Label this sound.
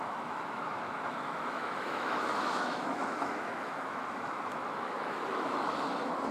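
road traffic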